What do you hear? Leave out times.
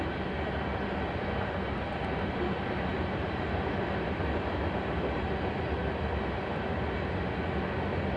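Union Pacific coal train's cars rolling past: a steady, unbroken noise of steel wheels on rail.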